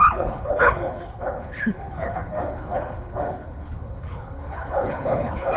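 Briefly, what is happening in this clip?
Dogs barking and yipping as they wrestle in play.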